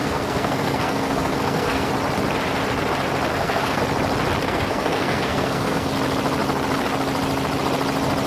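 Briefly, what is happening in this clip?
Helicopter in a steady hover: loud, even rotor and engine noise with steady low hums beneath it.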